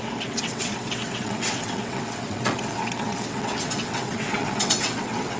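Scattered light metallic clinks and taps of hand tools being worked against the underside of a car, a little louder about four and a half seconds in, over a steady low hum.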